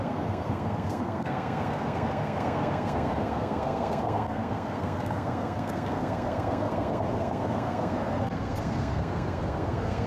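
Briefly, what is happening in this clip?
Outdoor city ambience: a steady wash of distant voices and traffic hum, with a few short high chirps now and then. The background level jumps a couple of times as the shots change.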